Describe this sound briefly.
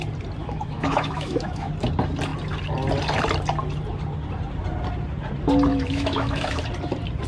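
Water splashing in a metal basin as whole pumpkins are washed by hand.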